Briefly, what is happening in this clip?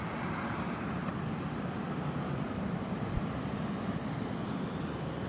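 Steady road traffic noise from cars and buses passing on a multi-lane road.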